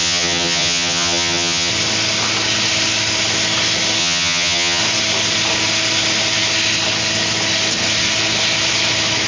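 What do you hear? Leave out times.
Truck-mounted water-well drilling rig running steadily, its engine hum under a continuous hiss of muddy water spraying out around the drill pipe at the wellhead.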